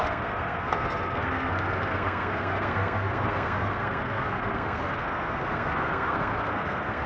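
Steady rolling noise of a kick scooter's wheels on a paved path, with a faint low hum.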